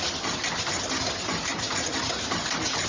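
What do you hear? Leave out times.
Wet wipe making and packing machine running: a steady mechanical rattle with rapid, regular clicking and knocking.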